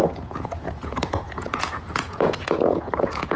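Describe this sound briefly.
Samoyed gnawing on a bone, with repeated sharp crunches and clicks of teeth on bone.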